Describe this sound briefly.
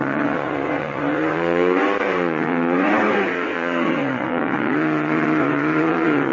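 Dirt bike engine being ridden on a trail, its revs rising and falling over and over as the throttle is worked.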